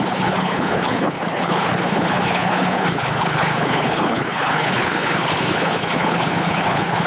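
Small motorcycle engine running steadily, with road and wind noise from a moving tuk-tuk. The engine's hum drops a little in pitch about three seconds in.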